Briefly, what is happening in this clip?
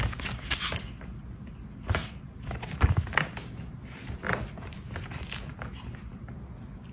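Two Pomeranians, an adult and a puppy, scuffling at play on a rug.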